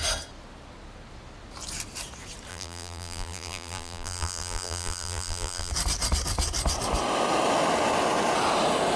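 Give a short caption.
A bristle brush working paint stripper over a cast-iron hand grain mill to lift the old paint and rust.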